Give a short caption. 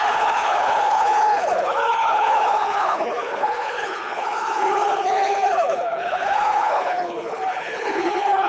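A group of football supporters chanting and singing together from the sideline, with long drawn-out sung notes.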